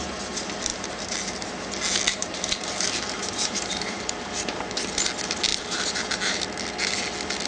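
Small irregular scrapes and clicks of hands working a Peltier (thermoelectric) module loose from between two aluminium heat sinks, over a steady faint hum.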